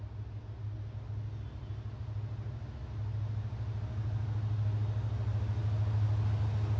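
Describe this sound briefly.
EMD WDP4-class diesel locomotive approaching and passing.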